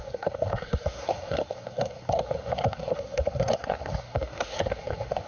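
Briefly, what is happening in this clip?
Close handling and movement noise.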